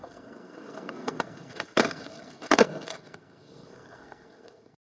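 Skateboard wheels rolling on concrete, with a loud clack of the board about two seconds in and a louder double clack under a second later. The rolling then fades away and stops near the end.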